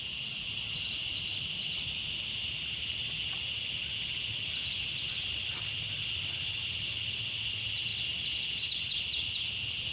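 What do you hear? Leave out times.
Insect chorus: a steady, high-pitched drone that runs on without a break.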